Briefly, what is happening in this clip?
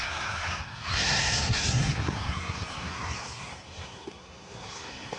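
Danchee Ridgerock RC rock crawler's electric motor and gearing whining as it climbs a rock slope, the pitch wavering with the throttle.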